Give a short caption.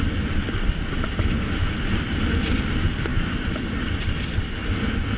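Wind buffeting an action camera's microphone on a moving bicycle, over a steady low rumble of riding along asphalt.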